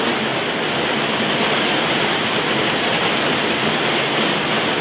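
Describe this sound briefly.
Rain falling steadily, an even hiss that holds at the same level throughout.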